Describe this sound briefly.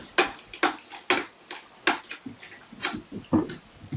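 Kittens scrambling on a carpeted cat tree.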